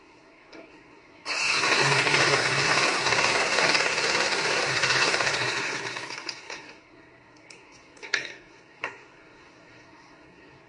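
Vidya sewing machine stitching fast. It starts abruptly about one and a half seconds in, runs steadily for about four seconds, then slows to a stop, and a few light clicks follow.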